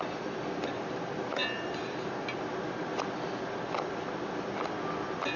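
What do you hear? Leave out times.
Irregular light clicks and taps from hands and small tools working on a loudspeaker's foam surround, a few with a short bright ring, over a steady low hum.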